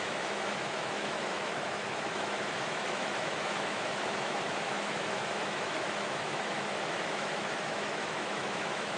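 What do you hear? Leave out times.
Helicopter engine and rotors running in a steady drone, heard from inside the cabin.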